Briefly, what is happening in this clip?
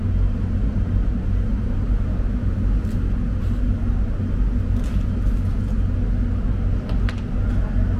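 Steady loud low rumble of running machinery, unchanging throughout, with a few faint clicks.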